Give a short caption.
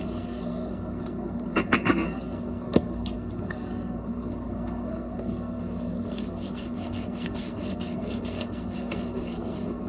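A textured cleaning cloth being rubbed along a fridge's rubber door seal, a steady scrubbing and rubbing.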